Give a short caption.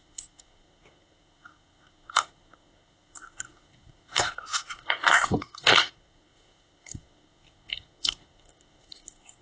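Slime being squeezed and poked by hand: scattered sticky crackles and clicks.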